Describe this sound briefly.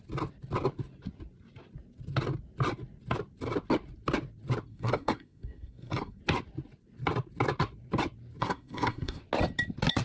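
Kitchen knife chopping cherry tomatoes on a cutting board: a long run of quick, sharp knocks against the board.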